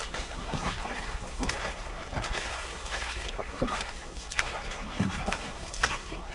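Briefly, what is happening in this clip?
A wooden paddle dipping and pulling through shallow canal water beside a small wooden rowboat, with irregular splashes and light knocks.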